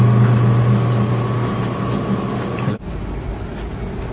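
Steady low hum of refrigerated vending machines, with a thin higher tone over it, stopping abruptly about three seconds in; after that, faint room tone.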